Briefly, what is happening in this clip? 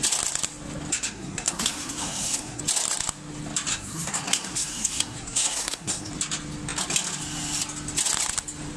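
Semi-automatic box strapping machine running through its strapping cycles.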